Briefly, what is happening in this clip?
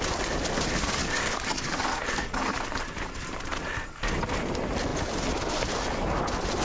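Mountain bike descending a leaf-covered dirt and rock trail: a loud, steady rush of wind buffeting the on-bike microphone, mixed with tyre noise over dirt and leaves and occasional knocks over bumps.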